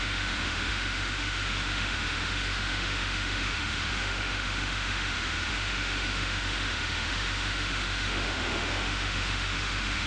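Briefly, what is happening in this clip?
Robin DR400 light aircraft's piston engine and propeller running steadily in flight, heard from inside the cockpit, with a faint steady whine above the drone.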